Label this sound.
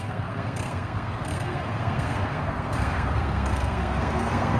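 truck engine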